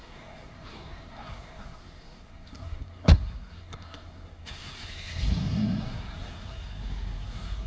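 A loud thump about three seconds in. Then the 2013 Mercedes-Benz CL500's 4.7-litre turbocharged V8 starts: it catches about five and a half seconds in with a brief rise in revs, then settles into an even idle.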